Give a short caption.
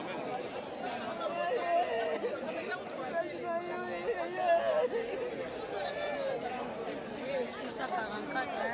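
A crowd of many voices talking and calling over one another, with drawn-out, wavering cries among them: mourners weeping aloud.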